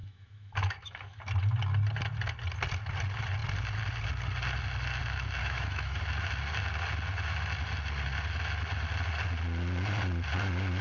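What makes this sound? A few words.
race car engine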